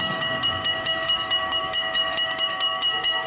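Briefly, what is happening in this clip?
Dutch AHOB level-crossing bells ringing in rapid, even strokes.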